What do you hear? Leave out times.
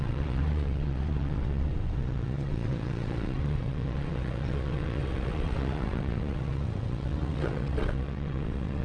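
149 cc Kavan S automatic scooter under way: steady engine drone mixed with wind and road rumble on a handlebar-mounted action camera, with other traffic around.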